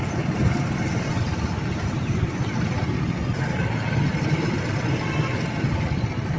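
Steady outdoor street noise: a continuous low rumble with hiss, no distinct events.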